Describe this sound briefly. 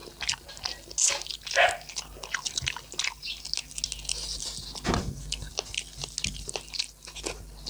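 Close-miked eating of pork belly curry with rice: wet chewing and lip smacking with many short clicks.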